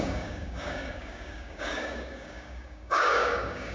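Heavy, gasping breaths of a man winded by back-to-back exercise as he pauses between lateral jumps, the loudest breath a little after three seconds in.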